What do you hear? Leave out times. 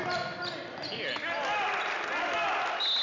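A basketball dribbled on a hardwood gym floor, with sneakers squeaking during a fast break.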